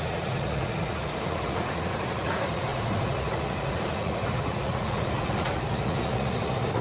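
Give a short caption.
Komatsu bulldozer's diesel engine running steadily under load.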